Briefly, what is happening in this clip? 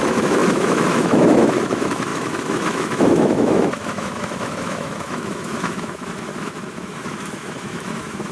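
Wind buffeting a microphone mounted on the outside of a moving pickup, mixed with tyre and vehicle noise as it drives over sand and grass.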